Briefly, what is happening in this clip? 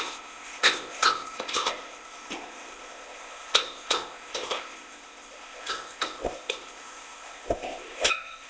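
Metal spatula and ladle clanging and scraping against a wok as noodles are stir-fried, in quick irregular clusters of sharp clacks over a steady hiss.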